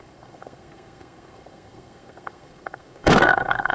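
A band-powered speargun firing underwater: a sudden loud crack near the end, followed by a short ringing rattle.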